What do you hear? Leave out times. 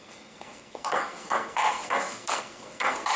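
Table tennis ball clicking off paddles and the table in a rally.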